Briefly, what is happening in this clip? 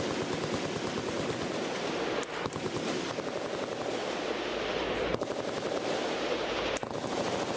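Many machine guns firing at once from a firing line: a continuous din of overlapping automatic fire with no pauses.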